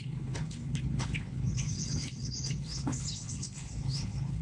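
Close-up chewing and lip-smacking of people eating, with clicks of chopsticks against styrofoam food boxes. High bird chirps come in about two seconds in, over a steady low hum.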